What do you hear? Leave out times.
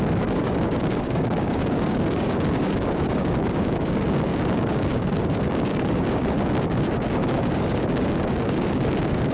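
Motorboat cruising at speed, about 40 mph: a steady, loud rush of engine, hull on water and heavy wind buffeting the microphone, with no change throughout.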